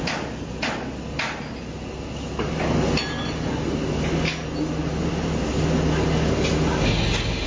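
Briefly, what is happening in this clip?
Hammer striking metal.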